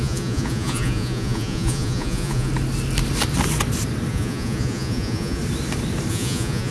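Outdoor background of a steady low hum with a faint, even ticking at about four a second for a few seconds, and scattered light clicks and rustles from puppies moving on grass beside a wire pen.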